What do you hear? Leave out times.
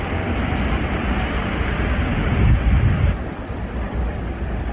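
Low, steady background noise of a very large stadium crowd holding a moment of silence, with no voices standing out.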